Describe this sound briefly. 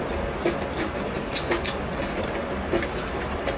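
Close-miked eating sounds: chewing mouthfuls of rice and braised pork, with wooden chopsticks clicking and scraping against a porcelain bowl. A few sharp clicks stand out.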